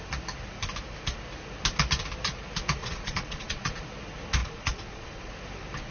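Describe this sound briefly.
Fast, continuous typing on a stock Feker Alice 80 mechanical keyboard with NK Silk Olivia switches and Cherry-profile PBT doubleshot keycaps: a dense, unbroken stream of keystroke clicks.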